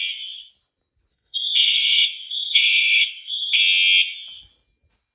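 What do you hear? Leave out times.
Fire alarm horns and horn strobes (System Sensor P4R, Wheelock MT-24-LSM, FCI HE-8F-STW) sounding in full alarm in the temporal-3 pattern.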